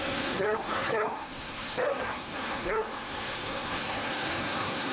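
A dog barking five times in short single barks over a steady hiss of water spraying as the motorbike is washed down.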